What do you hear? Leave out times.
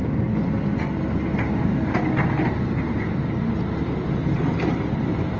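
Heavy diesel earthmoving machinery, excavator and bulldozers, running steadily, with a few sharp knocks scattered through.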